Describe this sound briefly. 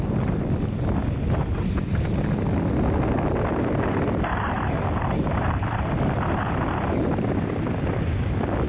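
Wind buffeting a GoPro action camera's microphone, mixed with the rush and splash of water skis cutting across a lake at towing speed. The noise is loud and steady.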